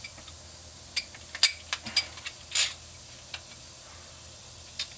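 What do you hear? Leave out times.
Steel hand tools, a socket wrench and a combination wrench, working a 19 mm brake caliper bolt: scattered metallic clicks and clinks.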